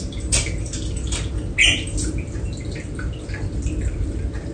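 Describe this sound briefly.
African grey parrot making a few short clicks and chirps.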